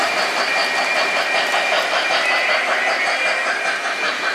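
Model trains rolling along the track, their wheels clicking over the rail joints with a steady rumble, and a thin steady high whine over it.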